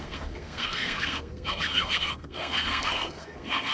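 Baitcasting reel being cranked, its gears giving a whirring, zipper-like sound in runs that stop briefly twice about one and a half and two and a half seconds in, as a hooked bass is wound in.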